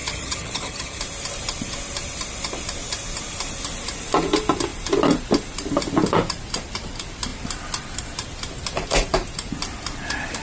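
Steady, fast, faint ticking throughout. Over it come a few knocks between about four and six and a half seconds in as the clear plastic lid of an electric food steamer is handled and set back on, then a single click a little after nine seconds.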